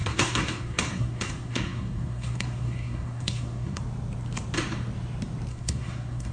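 Fingers picking and peeling an adhesive tape pad off the cells of an 18-volt NiCad drill battery pack: faint, scattered scratches and small clicks over a low steady hum.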